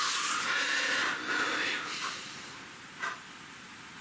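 A person breathing out heavily through the mouth and nose, a breathy rush lasting about two seconds, followed by a quiet room with a couple of faint clicks.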